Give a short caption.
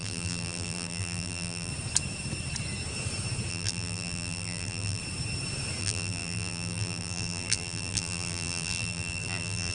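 Forest ambience: a steady high-pitched insect drone over a low background hum, with a few faint clicks.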